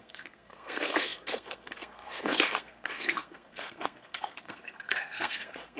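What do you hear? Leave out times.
A person eating: steady chewing of rice and seasoned vegetable side dishes, with chopsticks and a metal spoon clicking against bowls and a tray. A few louder slurps of soup from the spoon.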